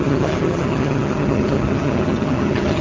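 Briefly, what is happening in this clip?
Loader's diesel engine running steadily as the machine moves and works, with a whining tone that wavers in pitch.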